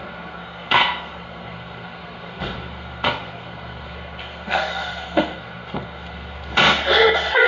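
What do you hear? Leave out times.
A few scattered light knocks over a steady low hum.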